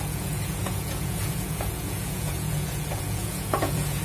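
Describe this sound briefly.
Slotted spatula stirring and scraping a dry jaggery-and-coconut filling around a nonstick pan, with irregular light taps of the spatula against the pan.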